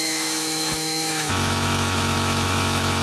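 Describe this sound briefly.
Brush cutter with a four-wing nylon trimmer head running at high speed and cutting weeds.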